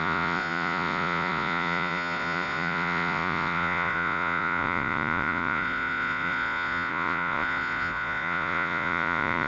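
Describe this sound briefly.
Onboard sound of a TAG Restricted kart's 125cc two-stroke engine racing.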